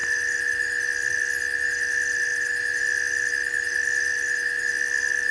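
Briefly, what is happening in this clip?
A night chorus of insects at a waterhole.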